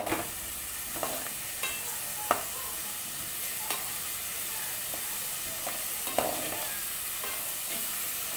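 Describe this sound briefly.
Chopped onion, green chilli, garlic and ginger sizzling in hot oil while they are sautéed until soft.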